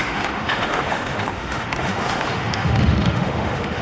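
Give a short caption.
Ice hockey practice on an indoor rink: skate blades scraping and carving the ice, with repeated sharp clacks of sticks on pucks in an echoing arena.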